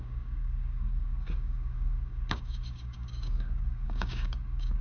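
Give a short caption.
Small clicks and scrapes of a spinning reel and its removed spool being handled: a few single clicks.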